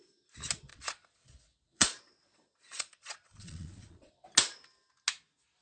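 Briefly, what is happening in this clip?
Sharp plastic clicks and clacks from a black plastic toy gun being handled and its parts worked, about a dozen at uneven spacing.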